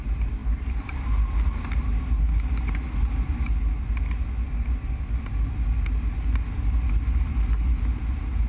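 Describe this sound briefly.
Steady wind buffeting the microphone of a camera mounted on a hang glider in free flight: a loud, deep rumble of rushing air.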